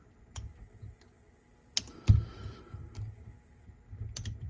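Hands handling a Nakamichi BX-300 cassette deck and its head mechanism: about half a dozen small, irregularly spaced clicks and knocks with low bumps, the heaviest knock a little past two seconds in.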